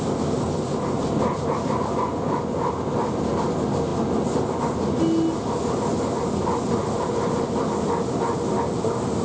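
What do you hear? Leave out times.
Electric locomotive (ČD class 121) running at speed, heard from its cab: a steady rumble of wheels on rail with a fine, fast clatter and a faint steady hum.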